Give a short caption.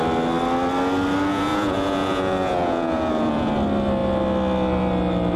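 Yamaha R1's crossplane inline-four engine heard from the rider's seat, accelerating hard through the gears with several quick upshifts up to top speed.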